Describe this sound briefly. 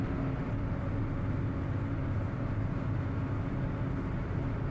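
Steady low drone of a ferry's engines: a deep hum with a few held tones over an even wash of noise.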